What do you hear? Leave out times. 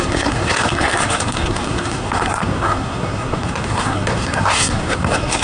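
Hands handling a cardboard box of Faber-Castell Connector felt-tip pens and paper greeting cards: irregular taps, knocks and rustles of card and paper.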